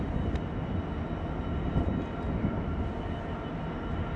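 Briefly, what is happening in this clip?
A DB Cargo Class 66 diesel-electric locomotive, with its two-stroke V12 engine, approaches at low speed and passes close by. It grows steadily louder, and a steady high whine sits over the engine rumble.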